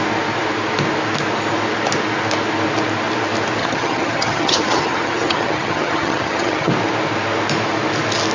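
Silicone spatula stirring thick cake batter in a stainless steel bowl: soft wet squishing, with scattered light clicks of the spatula against the bowl, over a steady hiss.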